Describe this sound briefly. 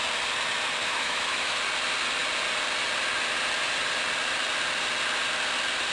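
Single-engine propeller airplane in cruise flight, heard from inside the cockpit: a steady, unchanging drone of engine, propeller and wind noise.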